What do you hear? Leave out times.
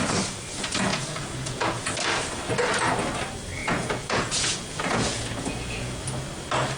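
Scattered clicks, knocks and rustles of cables and equipment being handled.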